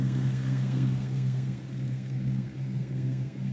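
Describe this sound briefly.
Three outboard motors on an inflatable boat running steadily under way: a constant low hum, with water rushing along the hull.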